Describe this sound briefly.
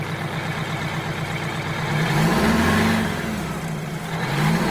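GM Scenicruiser bus's rear-mounted diesel engine idling steadily.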